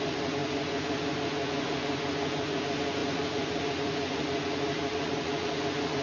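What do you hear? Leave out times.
Farm machinery running steadily at working speed: the John Deere 9670 STS combine's engine and unloading auger and the tractor engine, while corn pours into the grain cart.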